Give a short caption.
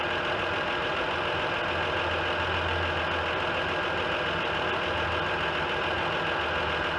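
2003 Audi A4's 3.0-litre V6 idling steadily on its first run after a broken timing belt and cylinder head repair.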